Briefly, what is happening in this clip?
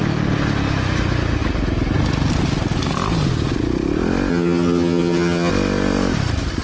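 Yamaha YZ dirt bike engine, heard close up from the rider's helmet, under way with the revs climbing and dropping again and again as the throttle and gears change.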